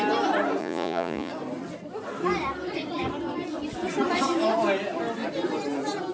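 Several people talking over one another: steady overlapping chatter from a small group, with no single voice standing out.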